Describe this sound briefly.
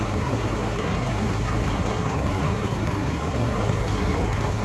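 An engine running steadily under a dense wash of noise.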